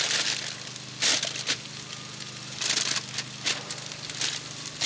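Aluminium-foil packets of fries being flipped with metal tongs on a barbecue grill: several short bursts of crinkling foil and tongs scraping, over a steady low hum.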